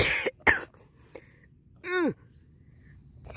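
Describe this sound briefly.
A person making short non-word vocal noises.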